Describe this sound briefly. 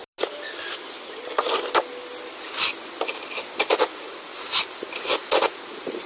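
Irregular light scraping and tapping as hands work at freshly cast sand-cement blocks and their wooden mould.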